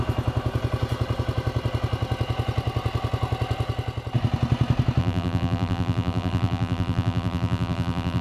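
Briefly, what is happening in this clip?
Kamco power tiller's single-cylinder diesel engine running steadily with an even, rapid chugging rhythm while it drives cage wheels through flooded paddy mud.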